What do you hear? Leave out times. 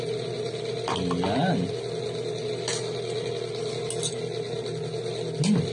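Scattered light clinks and taps of a plate and dish as a man eats a meal of rice and adobo, over a steady background hum.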